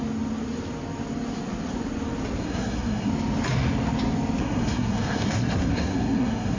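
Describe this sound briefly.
A steady low hum with a few sharp knocks or clanks.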